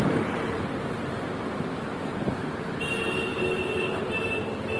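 Roadside traffic noise, a steady hum of passing vehicles. From about three seconds in, a high thin tone comes and goes in short broken stretches.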